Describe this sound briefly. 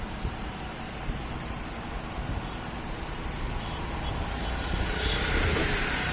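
Low wind rumble on the microphone of a moving bicycle, with road traffic noise.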